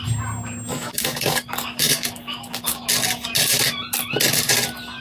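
Loose Lego plates clicking and clattering against each other and the tabletop as they are handled and spilled out, in quick irregular runs of plastic clicks and rattles from about a second in.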